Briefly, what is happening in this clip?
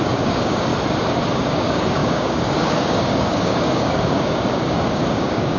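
Steady rush of surf breaking at a river-mouth inlet, mixed with the drone of large fishing boats' engines as they push in through the waves.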